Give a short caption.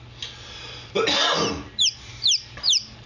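Newly hatched chicken chick peeping.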